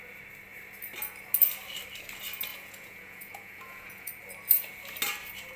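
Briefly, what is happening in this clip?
Chopped raw mango pieces clattering as they are scooped by hand from a stainless steel bowl into a glass tumbler, with scattered clinks of glass against steel.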